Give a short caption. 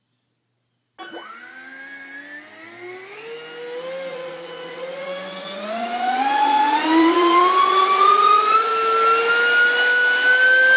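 Schubeler DS-30 70 mm three-bladed carbon-fibre ducted fan, driven by a Mega 1615 motor and installed in a foam F-15 model, spooling up and down.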